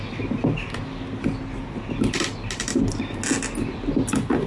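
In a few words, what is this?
plastic enclosure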